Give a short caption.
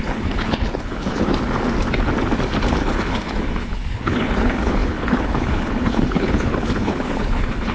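Mountain bike descending rough dirt singletrack at speed: wind rushing over the GoPro's microphone and tyres rumbling over dirt and rocks, with frequent clatter from the bike over bumps.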